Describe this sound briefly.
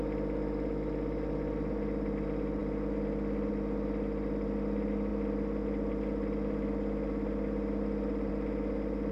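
Kubota B2601 compact tractor's three-cylinder diesel engine idling steadily.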